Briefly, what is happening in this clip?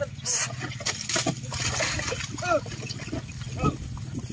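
Short shouted calls from men urging on a carabao that is hauling a sack-laden cart through deep mud, over a steady low hum with scattered knocks.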